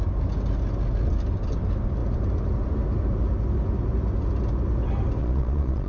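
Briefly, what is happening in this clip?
Semi-truck driving on a highway at steady speed: a constant low rumble of engine and road noise, with a few faint ticks.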